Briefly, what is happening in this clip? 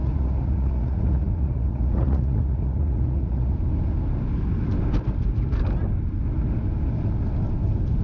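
Wind buffeting the microphone of a camera on a moving ride along a trail: a steady, loud low rumble.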